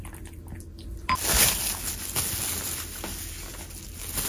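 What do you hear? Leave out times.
A wooden spoon stirring a thick soy-based marinade in a glass bowl.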